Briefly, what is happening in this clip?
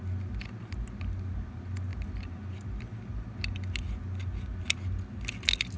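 Handheld plastic water ring-toss toy being handled: scattered small plastic clicks and taps over a steady low rumble.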